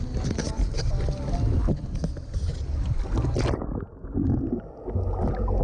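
Wind and handling noise on an action camera's microphone, then a splash about three and a half seconds in as the camera goes into the water; after that the sound is muffled underwater water noise with gurgling.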